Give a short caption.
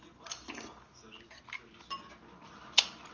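A metal serving spoon clinking against an earthenware soup pot and dishes as soup is ladled out: a handful of short, sharp clicks.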